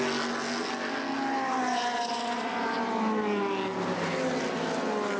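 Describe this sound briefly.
A pack of historic formula and sports racing cars going by at speed, their engines revving loudly with the pitch rising and falling again and again.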